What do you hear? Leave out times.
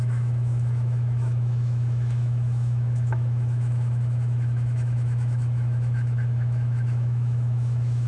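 Coloured pencil shading on paper, a soft continual scratching, over a loud, steady low hum that is the strongest sound throughout.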